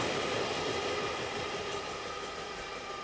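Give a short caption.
Freight train of Koki container flatcars rolling past, steady wheel-on-rail noise with some clatter over the rail joints.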